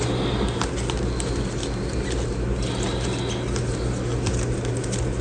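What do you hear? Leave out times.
Steady low electrical hum, with scattered light clicks and rustles from small handling movements.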